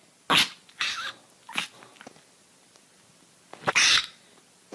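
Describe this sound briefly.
A small dog, a Chihuahua, giving about eight short, sharp barks, unevenly spaced.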